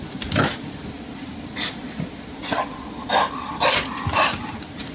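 French bulldog snorting and sniffing in about six short bursts, the loudest about half a second in and near four seconds.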